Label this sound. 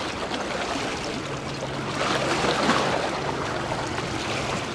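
waves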